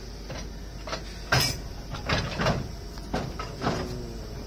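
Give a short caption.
A run of sharp metal clanks and knocks from railway coupling gear between a passenger coach and a locomotive as a shunter works at the coupler and hoses, about eight in all.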